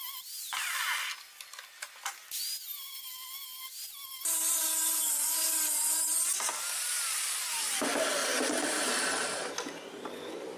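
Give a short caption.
DeWalt angle grinder with a cutting disc cutting through a steel rod, its motor whine wavering as it bites.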